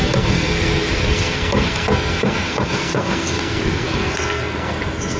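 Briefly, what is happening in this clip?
Hand hammering on a storm-damaged roof: about ten sharp, irregularly spaced knocks.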